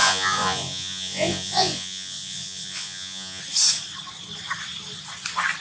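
Steady high drone of insects outdoors. Indistinct voices come through in the first two seconds, and a brief hissing burst is heard about four seconds in.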